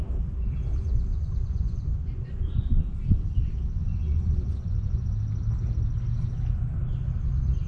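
Outdoor nature ambience: a steady low rumble, with a high, pulsing trill that comes and goes and a few scattered bird chirps.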